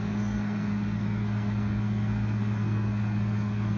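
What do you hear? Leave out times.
Heavy diesel road-construction machinery running with a steady low drone.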